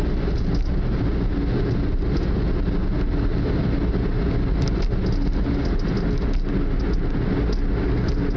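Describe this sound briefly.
Car pulling away from a stop and driving on.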